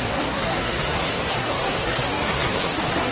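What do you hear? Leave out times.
Steady rushing of a waterfall, a dense even roar of falling water.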